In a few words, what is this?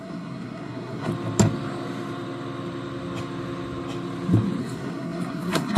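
solvent dispenser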